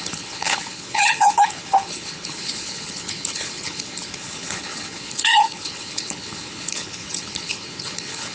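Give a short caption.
A cat's short, high cries.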